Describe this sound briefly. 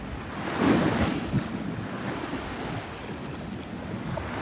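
Shoreline ambience of waves washing in, with wind.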